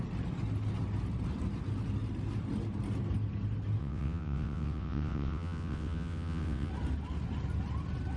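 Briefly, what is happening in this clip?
A crowd of performance cars running and revving as they roll out, a steady loud engine din with heavy bass.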